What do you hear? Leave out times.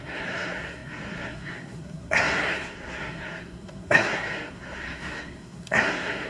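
A man's hard breathing under exertion during a fast set of push-ups.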